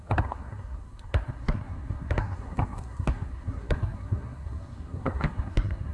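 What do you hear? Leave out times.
Fireworks display: aerial shells bursting overhead, more than a dozen sharp bangs and cracks at uneven intervals over a low rumble.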